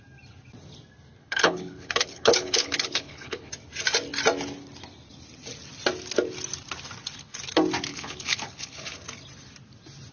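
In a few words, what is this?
power tool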